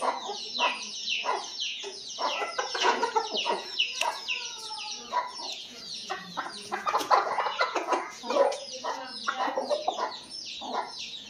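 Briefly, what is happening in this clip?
Aseel chickens clucking, over a dense, continuous stream of rapid high-pitched chirping.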